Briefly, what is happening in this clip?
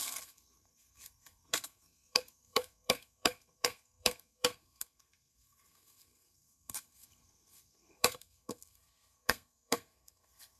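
Hammer driving a nail through a plastic rake head's socket into a wooden stick fitted as its new handle: a quick run of knocks.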